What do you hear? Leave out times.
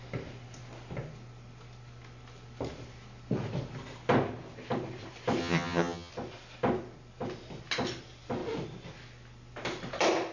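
Irregular metal clicks, rattles and knocks of a single-point sling harness being unclipped and taken off an AR-15 rifle.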